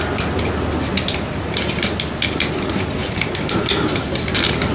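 Plastic sticks of a burr puzzle (a glow-in-the-dark Kong Ming lock) clicking and knocking against each other as they are pushed and turned in the hands, in irregular sharp clicks.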